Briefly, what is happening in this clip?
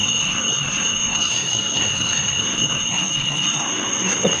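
Steady, high trilling of night crickets.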